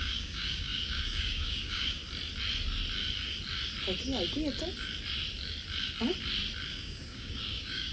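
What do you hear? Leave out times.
Night chorus of frogs and insects calling steadily, a dense pulsing trill.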